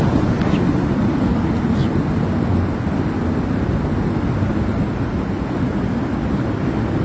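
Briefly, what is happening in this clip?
Steady low rumbling background noise with no voices: the room tone of the prayer hall in a silent pause between recited parts of the prayer.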